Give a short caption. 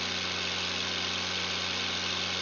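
Six-cylinder stationary diesel engine running steadily under load, driving a 3300 gpm irrigation water pump through a driveshaft.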